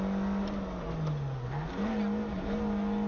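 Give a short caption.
BMW E36 318ti rally car's four-cylinder engine heard from inside the cabin at high revs.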